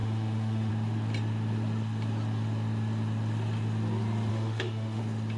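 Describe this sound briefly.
Truck-mounted borewell drilling rig running steadily with a deep, even drone, with a few sharp clicks over it.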